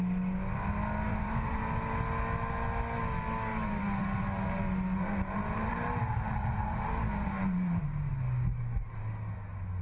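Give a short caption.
Mitsubishi Lancer Evolution X's turbocharged four-cylinder engine driven hard through an autocross course, its pitch rising and dipping again and again as the throttle goes on and off between cones.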